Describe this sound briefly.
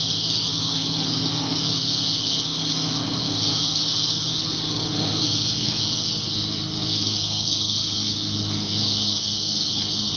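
Rainforest insect chorus.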